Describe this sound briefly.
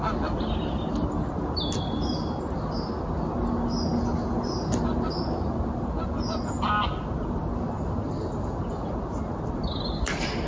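Outdoor bird ambience: frequent short high chirps and a few lower honking calls over a steady background rumble.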